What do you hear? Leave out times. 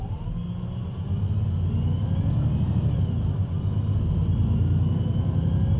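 VDL Citea LLE 120 city bus idling with a steady whine.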